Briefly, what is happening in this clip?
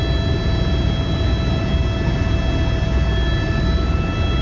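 Helicopter turbine engine and rotor running at full power through takeoff, heard from aboard: a steady, loud, deep rumble under several steady high-pitched turbine whines.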